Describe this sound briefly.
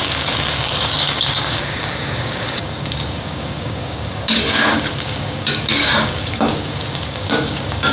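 Diced tempeh hitting hot oil in a wok.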